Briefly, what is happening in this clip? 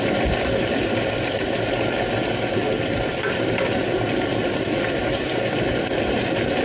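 String beans and tofu cooking in broth in a Hanabishi electric multi-cooker pot, stirred with a spatula: a steady bubbling sizzle with the spatula scraping through the food and tapping lightly against the pot a few times.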